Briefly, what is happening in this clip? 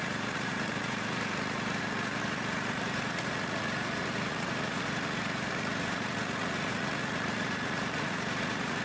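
Harley-Davidson WLC's 45-cubic-inch flathead V-twin exhaust at a steady cruise on the road.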